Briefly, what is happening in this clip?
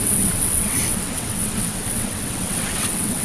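Crickets chirring in a steady high-pitched chorus, with a low even rumble underneath.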